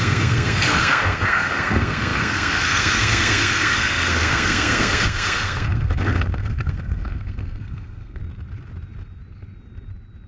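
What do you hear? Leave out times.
Loud, steady rush of freefall wind buffeting the microphone during a freefly skydive, with a heavy low rumble.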